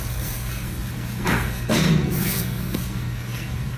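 Water poured from a plastic cup splashing into an empty clear acrylic box, in two short rushes about a second and a half and two seconds in, over a steady low hum.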